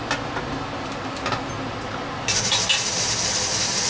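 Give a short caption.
Kitchen cooking sounds over a steady low hum.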